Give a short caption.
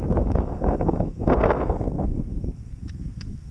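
A hiker's footsteps and trekking-pole taps on a dry, rocky dirt trail, a rapid run of short crunches and clicks over a steady low rumble.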